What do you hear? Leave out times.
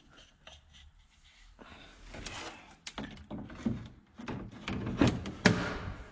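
A handful of sharp knocks and clunks from a John Deere tractor's engine side panel being handled.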